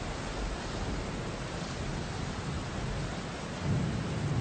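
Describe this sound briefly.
Steady rain with rolling thunder.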